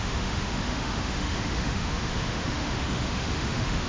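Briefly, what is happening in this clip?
Tegenungan Waterfall in heavy flow, pouring into its plunge pool: a loud, steady rush of falling water.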